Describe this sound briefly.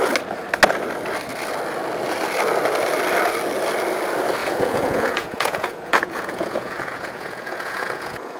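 Skateboard wheels rolling over rough street pavement, a steady gritty roll broken by repeated sharp wooden clacks of tail pops, flips and landings.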